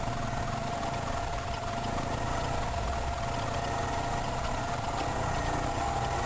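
ATV engine running steadily while under way, a low drone with a thin steady whine over it.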